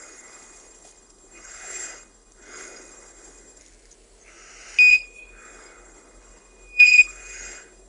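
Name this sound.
beeper collar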